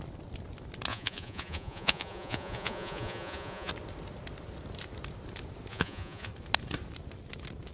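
Small wood campfire crackling, with sharp irregular pops over a steady low rumble.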